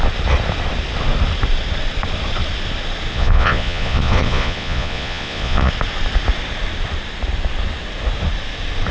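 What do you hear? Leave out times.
Steady hiss of a rushing mountain stream and small waterfall, with irregular footsteps and knocks on rocky ground over it.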